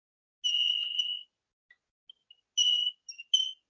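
Chalk squeaking on a blackboard while writing: a high-pitched squeak lasting nearly a second, starting about half a second in, then three or four shorter squeaks near the end.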